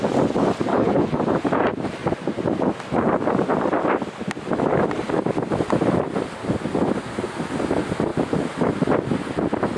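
Wind buffeting the microphone in uneven gusts, over the wash of surf breaking on a rocky shore.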